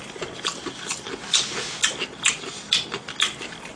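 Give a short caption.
Close-miked chewing of crunchy food, a pickle slice.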